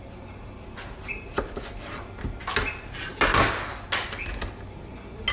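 Kitchen knife knocking on a plastic cutting board as cucumber is cut and the strips handled. The loudest is one sharp clack about three seconds in, as the knife is set down on the board.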